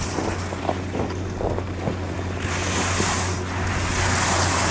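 Ski edges scraping and carving on hard snow during giant slalom turns: a hissing swish that swells with each turn, two long ones in the second half.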